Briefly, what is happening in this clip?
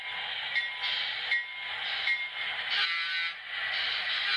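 HO-scale Baldwin Centipede diesel model's onboard sound system playing a steady diesel prime mover, mixed with the model's wheels running on the track.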